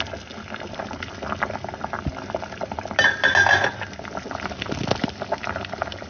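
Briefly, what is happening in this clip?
Water with beetroot chunks boiling hard in a stainless steel pot: a steady bubbling.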